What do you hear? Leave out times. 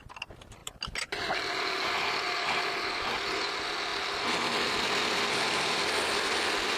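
A few light clicks.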